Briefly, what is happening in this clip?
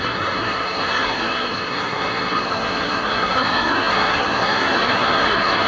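SWM RS650R single-cylinder enduro motorcycle riding on a gravel road, engine running under way with wind rushing over the action-camera microphone.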